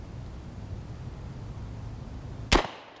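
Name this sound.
gunshot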